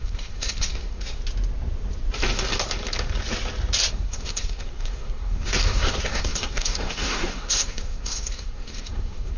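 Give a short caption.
Plastic bag of shredded mozzarella crinkling in repeated bouts as it is opened, squeezed and shaken out, with quieter gaps in between.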